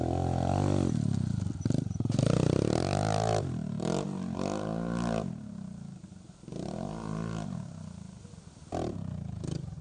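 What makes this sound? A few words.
motorcycle engine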